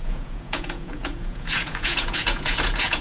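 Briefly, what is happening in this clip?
Hand ratchet wrench clicking as a bolt is run down into its nut, not yet snugged. A couple of separate clicks.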